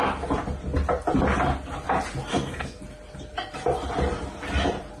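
Seasoned cow foot pieces being mixed by hand in an aluminium pot: wet squelching of the meat and pieces knocking against the pot, in uneven bursts, with a sharper knock near the end.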